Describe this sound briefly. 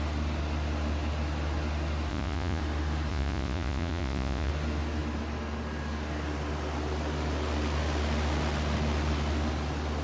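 2012 Trane Odyssey 10-ton commercial air conditioner running: the steady rush of air from its condenser fan over a low, steady hum.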